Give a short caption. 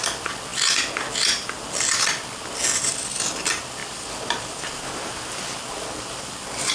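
Hand carving knives, a hook-shaped spoon knife and a straight carving knife, slicing thin shavings from a fresh, dense maple spoon as it is finished: short crisp cuts, often several in quick succession, with brief pauses between runs of strokes.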